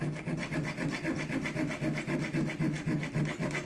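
A bare hacksaw blade, held in the hand, sawing through the steel nail that fastens a plastic outlet box to the stud, in quick, even back-and-forth strokes. The sawing stops at the end as the nail is cut through.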